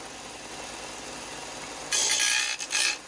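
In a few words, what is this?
disc sander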